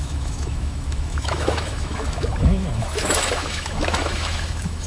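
Water splashing and trickling around a bass boat over a steady low hum, the splashing busiest from about one and a half seconds in and loudest a little past the middle.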